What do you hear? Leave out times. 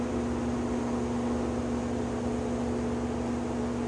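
Steady electrical hum with an even hiss underneath, unchanging throughout.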